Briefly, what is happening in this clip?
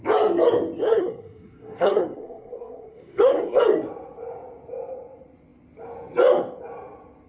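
Dogs barking in a shelter kennel.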